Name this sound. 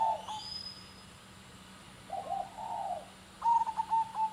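dove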